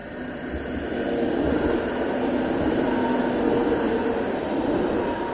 Soundscapes > Urban
Passing Tram 9
A sound of a tram passing by. The sound was recorded from Tampere, next to the tracks on the street. The sound was sampled using a phone, Redmi Note 10 Pro. It has been recorded for a course project about sound classification.